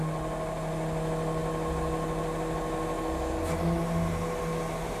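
Garbage truck's engine and hydraulic system running with a steady hum as the hydraulic rear tailgate closes; the tone shifts slightly about four seconds in.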